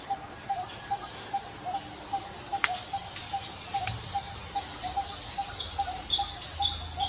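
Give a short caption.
Birds calling.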